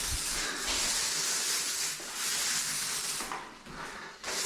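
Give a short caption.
Paint roller spreading a thick coat of gypsum skim compound over a wall: a rolling hiss in long repeated strokes, with a few short breaks.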